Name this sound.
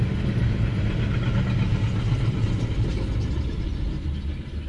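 vehicle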